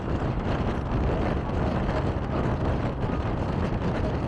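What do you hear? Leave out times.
Steady engine, tyre and wind noise from inside a bus moving at highway speed.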